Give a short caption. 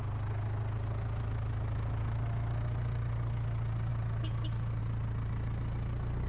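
Farm tractor's diesel engine running steadily at low revs, getting gradually louder as the tractor pulls slowly forward out of the shed.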